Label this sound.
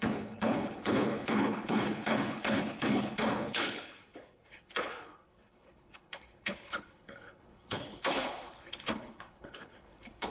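hammer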